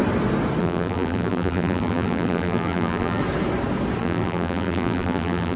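Billet continuous casting machine running, with its withdrawal and straightening rolls drawing out a red-hot billet: a loud, steady, even machine noise with a deep low end and no distinct knocks or pauses.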